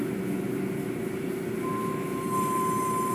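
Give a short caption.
Automatic tunnel car wash running: a steady mechanical hum under an even hiss of spray and washing.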